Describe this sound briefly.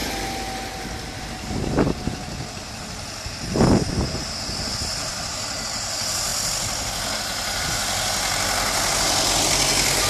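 Belarus (MTZ) diesel tractors driving past one after another, their engine noise swelling as each comes close.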